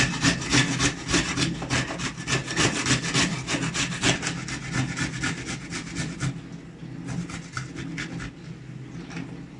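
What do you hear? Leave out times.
Hand grating on a metal box grater.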